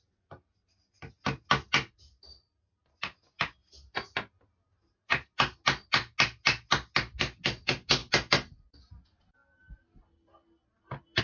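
Hammer tapping on a wooden board as it is fitted onto a harmonium's wooden case. Short groups of sharp knocks come first, then a quick run of about twenty blows, then a few more knocks near the end.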